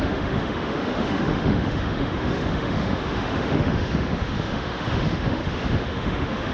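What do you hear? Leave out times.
Surf breaking and washing up the beach in a steady rushing wash, with wind buffeting the microphone.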